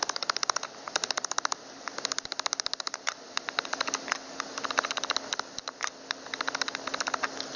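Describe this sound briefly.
Steel nata blade scraping along a wooden stick in repeated strokes, each stroke a rapid run of clicks as the edge chatters over the wood.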